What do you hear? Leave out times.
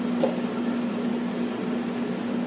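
A steady machine hum, like an appliance or fan running, holds one even droning tone throughout. A few faint clicks of handling sound over it as the cardboard box is unpacked and the bottle is turned in the hands.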